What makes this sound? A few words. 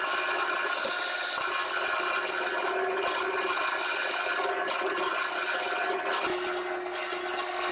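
drill press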